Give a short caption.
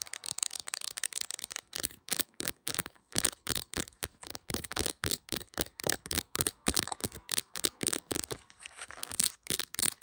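Long nails tapping fast on an iPhone's camera lenses and clear plastic case.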